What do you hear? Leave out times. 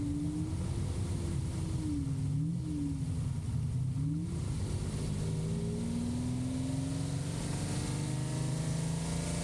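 Lamborghini Countach's 5.2-litre V12 engine driving on the road.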